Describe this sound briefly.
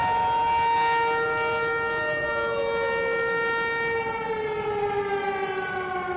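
Civil defense siren wailing loudly in slow cycles.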